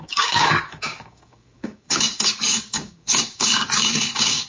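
Metal screw bands being twisted finger-tight onto glass mason jars of jam: a run of quick scraping clicks of metal threads on glass.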